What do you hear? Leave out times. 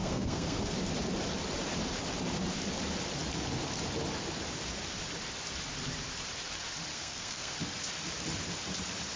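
Rain and thunder: steady rain hiss fades in.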